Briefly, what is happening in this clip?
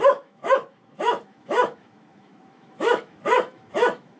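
A dog barking in short, sharp barks at a front-loading washing machine's turning drum, about sixteen barks in two quick runs with a short pause between them.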